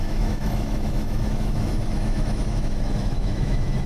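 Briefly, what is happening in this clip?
Ashok Leyland Viking bus's diesel engine running steadily at cruising speed, heard inside the driver's cabin.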